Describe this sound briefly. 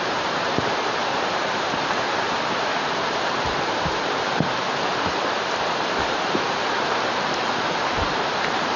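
Steady loud rushing of heavy rain and a rain-swollen mountain stream, with scattered light knocks and clicks as boots and gear are handled close by.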